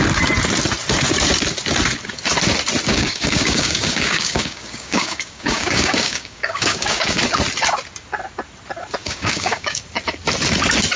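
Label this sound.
junglefowl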